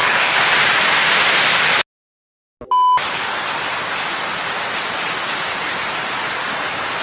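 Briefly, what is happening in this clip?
Heavy rain pouring steadily.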